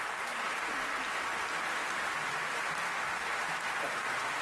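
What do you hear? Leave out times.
Large concert-hall audience applauding: a dense, steady patter of many hands clapping.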